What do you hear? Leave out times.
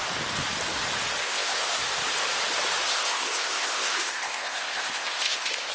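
A dense mass of fish churning and splashing at the surface of a crowded pond while competing for food: a steady hiss of countless small splashes with scattered sharper plops.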